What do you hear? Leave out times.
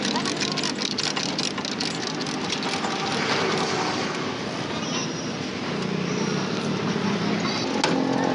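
Street traffic running past, with men's voices talking.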